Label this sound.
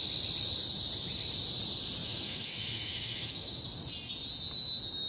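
cicada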